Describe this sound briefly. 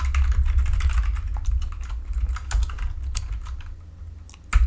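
Typing on a computer keyboard: rapid runs of keystrokes in several bursts separated by short pauses, each burst with a low thud under the clicks.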